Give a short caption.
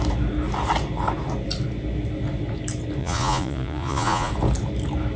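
Close-miked chewing of baked spaghetti squash with meat and cheese: soft, wet mouth sounds with scattered small clicks and crunches.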